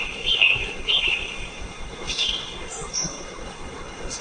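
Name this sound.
bird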